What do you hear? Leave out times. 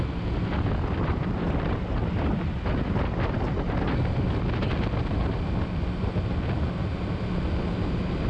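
Motorcycle engine running at a steady cruising speed, heavily buffeted by wind on the microphone.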